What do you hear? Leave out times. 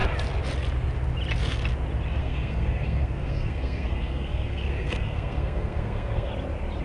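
Wind rumbling on the microphone.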